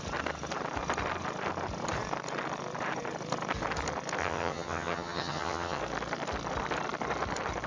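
Wind buffeting the microphone of a camera riding on a moving bike, with a steady rush of air and road noise and a constant light rattling of the mount.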